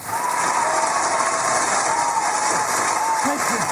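Audience applause that sets in just after the start and keeps going steadily, with a voice coming in near the end.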